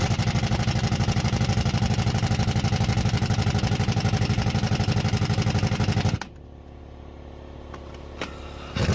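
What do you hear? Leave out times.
Impact wrench hammering as it undoes bolts in a Caterpillar 3406B cylinder head.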